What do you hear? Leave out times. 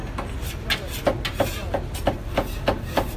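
Cook's large knife chopping grilled kokoreç on a wooden cutting board.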